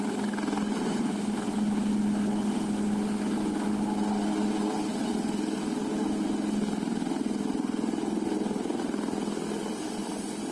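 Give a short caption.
Helicopter coming in to land.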